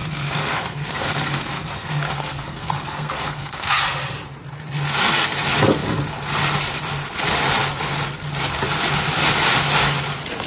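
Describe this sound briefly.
Kitchen work.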